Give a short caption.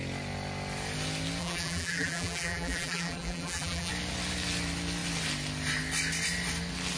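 Two-stroke '328' backpack brush cutter running at high throttle with a long 45 cm blade, its engine pitch dipping and recovering as the blade cuts through weeds and grass.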